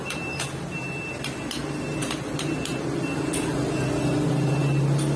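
Steady low mechanical hum, like a running motor, that grows louder about four seconds in and cuts off abruptly near the end. Over it come a repeated high-pitched beep and scattered sharp clicks.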